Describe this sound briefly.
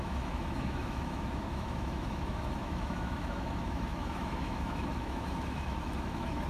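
Fire engine's diesel engine running steadily while it pumps water into the connected hoses.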